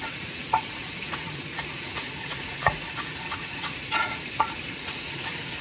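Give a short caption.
Steady sizzle of chicken back frying in oil in a pan, with a chef's knife knocking irregularly on a wooden cutting board as green scallion is sliced.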